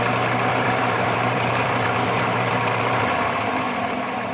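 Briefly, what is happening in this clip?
Small metal lathe running steadily under power, a continuous mechanical drone from its motor and gearing.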